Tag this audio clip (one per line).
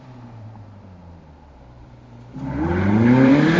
accelerate
accelerating
acceleration
ambience
atmosphere
automotive
car
city
engine
fast
Ferrari
field-recording
France
Lamborghini
motor
Nanterre
Porsche
race
racer
racing
road
speed
sports-car
street
supercar
town